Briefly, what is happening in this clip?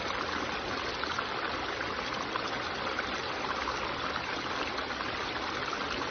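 Small backyard rock waterfall: water trickling and splashing steadily over stacked stones into a shallow pebble bed.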